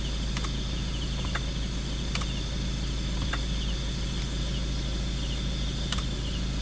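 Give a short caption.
Car engine running with a steady low hum.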